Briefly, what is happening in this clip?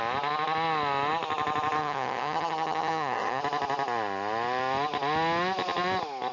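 Two-stroke chainsaw running under load as it cuts along a felled log, its engine pitch rising and falling again and again as the throttle is worked.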